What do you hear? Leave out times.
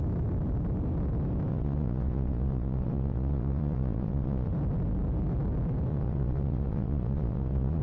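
Jet airliner's engines at takeoff thrust, heard inside the cabin during the takeoff roll.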